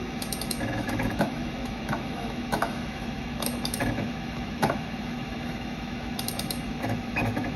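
An old 20 MB SCSI hard drive in a Macintosh SE seeking as a program loads: irregular single ticks and short clattering clusters of head clicks over a steady low hum.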